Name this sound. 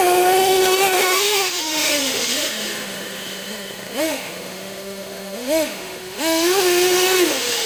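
RC car engine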